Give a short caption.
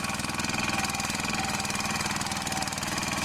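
Yağmur YET-510 walk-behind tiller's engine running steadily while its rotary tines till the soil.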